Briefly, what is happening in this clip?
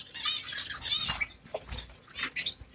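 Young finches in an aviary chirping.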